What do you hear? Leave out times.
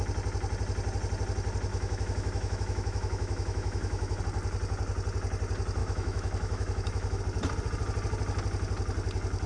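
Off-road vehicle engine running steadily on a trail ride, with a fast even firing pulse.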